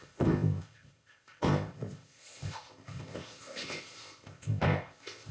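Clip latches on a hard plastic rifle case being snapped open: three loud, sharp clacks, with softer knocks and rubbing between them as the lid is lifted.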